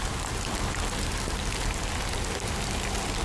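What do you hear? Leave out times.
Light rain falling on wet leaves and on the camera: a steady hiss with scattered drop ticks.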